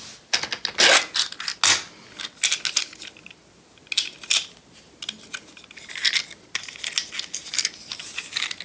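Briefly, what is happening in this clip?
Board game components being handled: irregular rustling, crinkling and small clicks, with a few louder knocks of pieces set into a plastic insert.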